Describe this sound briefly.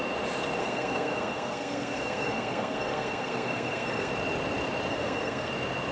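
English Electric Class 40 diesel locomotive moving slowly up the platform, its engine running with a steady high whistle throughout.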